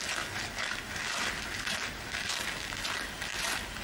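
Footsteps crunching on dry ground, about two steps a second.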